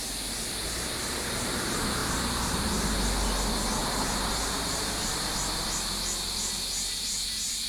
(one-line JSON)
{"title": "種瓜路45-1, 埔里鎮桃米里 - Cicadas cry", "date": "2016-06-07 10:06:00", "description": "Cicadas cry\nBinaural recordings\nSony PCM D100+ Soundman OKM II", "latitude": "23.95", "longitude": "120.91", "altitude": "598", "timezone": "Asia/Taipei"}